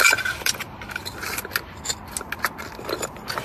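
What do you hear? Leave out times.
Hand-tool work on a metal engine mount: scattered scraping and small metallic clicks.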